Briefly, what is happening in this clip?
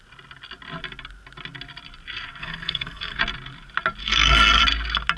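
Irregular muffled knocks and clicks, heard through a GoPro's waterproof housing underwater, as the halibut spreader rig it is mounted on moves and bumps.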